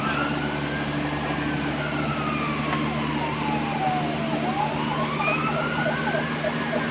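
Fire engine siren in a slow wail, rising for about two seconds and falling for about three, over the steady drone of the fire engine's motor as heard inside the cab. About four and a half seconds in, a faster warbling tone of about four beats a second joins it.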